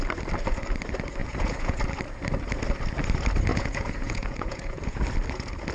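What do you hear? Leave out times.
2016 GT Fury World Cup downhill mountain bike rolling fast over a rocky dirt trail: tyres crunching over loose stones, with a constant clatter and rattle from the bike and low rumbling wind noise on the camera.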